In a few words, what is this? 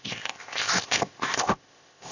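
buckles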